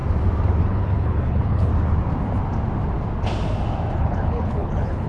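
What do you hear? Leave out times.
Steady low rumble of nearby road traffic.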